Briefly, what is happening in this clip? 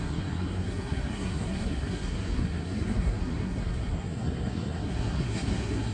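Norfolk Southern freight train rolling past close by, its tank cars and covered hopper cars rumbling steadily on the rails.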